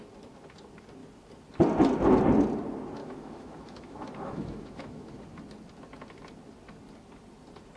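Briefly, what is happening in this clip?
Steady rain with low rumbles of thunder.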